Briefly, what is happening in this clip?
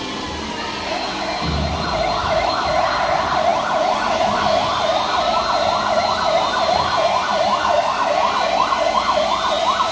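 Emergency vehicle siren.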